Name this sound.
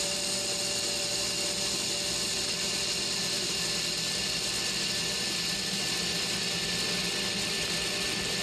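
lathe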